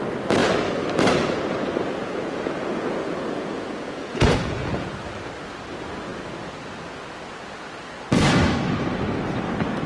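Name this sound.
fireworks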